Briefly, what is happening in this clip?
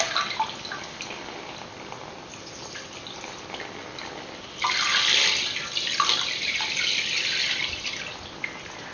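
Water from a handheld shower head spraying, in two runs.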